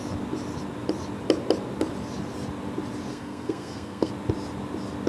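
Marker writing on a whiteboard: short squeaks and light taps of the tip as the strokes are made, the loudest taps a little after a second in, over a faint steady room hum.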